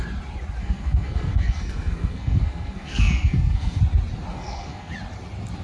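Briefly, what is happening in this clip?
Outdoor ambience: birds giving a few short, falling calls, over an uneven low rumble that swells and dips, as of wind on the microphone.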